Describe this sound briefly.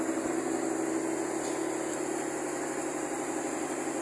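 Sawmill driven by a Mitsubishi Fuso truck diesel engine, running steadily.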